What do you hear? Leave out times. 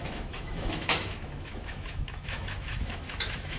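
A skid-steer loader's engine running steadily while spreading sawdust bedding in a barn.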